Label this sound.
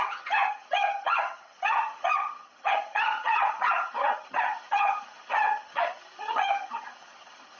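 dog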